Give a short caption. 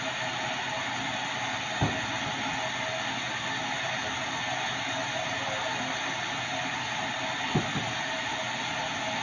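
Band sawmill running steadily with its blade turning free, not yet in the wood: a steady whir.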